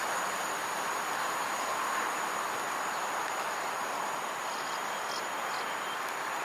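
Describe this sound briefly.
EN57 electric multiple unit rolling slowly along the track, a steady, even running noise with no distinct wheel beats.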